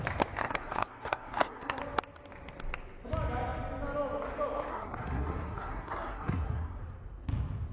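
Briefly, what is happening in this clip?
Basketball bouncing on a hardwood gym floor in runs of sharp knocks, echoing in the hall.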